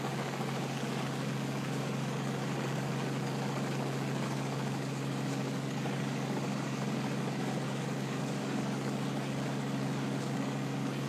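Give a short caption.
Helicopter engine and rotors running, heard from inside the cabin: a loud, steady drone with an unchanging low hum.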